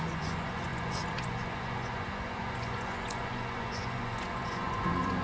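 Thick stew squelching and dripping as a ladle stirs and serves it, with small scattered clicks, over a low steady drone.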